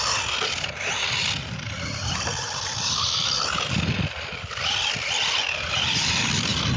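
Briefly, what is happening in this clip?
Gusty wind on the microphone, with the electric Tamiya TL-01 RC car running on loose sandy dirt.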